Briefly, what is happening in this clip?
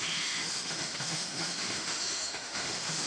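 An Indonesian KAI diesel-electric locomotive hauling a passenger train, its engine running over the noise of wheels on the rails.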